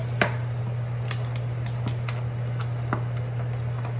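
A pot of water at a rolling boil on a gas stove, under a steady low hum, with a handful of sharp clicks and taps spread through the moment, the loudest near the end.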